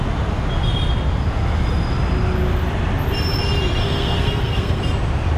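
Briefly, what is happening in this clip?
Busy road traffic.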